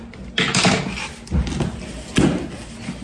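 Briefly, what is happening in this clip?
Cardboard shipping box being opened and handled: rustling and scraping with a few sharp knocks.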